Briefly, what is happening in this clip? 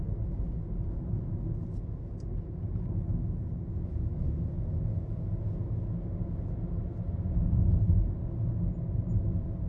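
Maruti Suzuki Baleno heard from inside the cabin while driving: a steady low rumble of engine and road noise that swells a few times.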